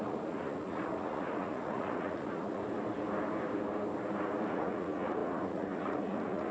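Aircraft engine droning steadily, a continuous hum made of many steady tones.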